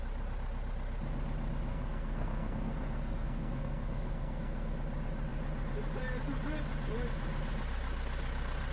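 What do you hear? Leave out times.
Piper PA-18 Super Cub floatplane's engine and propeller running at low taxi power, the pitch stepping up and down a few times as the throttle is worked.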